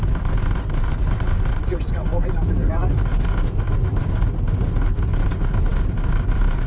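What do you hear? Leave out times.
Campervan driving on a gravel road, heard from inside the cab: a loud steady rumble of tyres and engine with a constant crackle of gravel.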